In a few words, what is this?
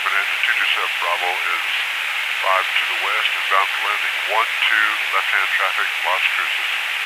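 radio transmission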